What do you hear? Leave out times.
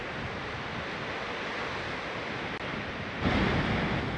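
Small waves breaking and washing up on a sandy beach, a steady rushing that swells and eases.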